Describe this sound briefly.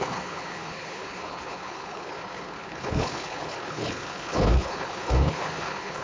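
Ford 1.0-litre EcoBoost three-cylinder turbo engine breathing through an open cone-filter induction kit, idling and being blipped in a series of quick revs that rise and fall.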